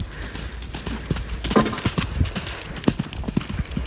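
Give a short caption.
Horses' hooves thudding on soft sand arena footing.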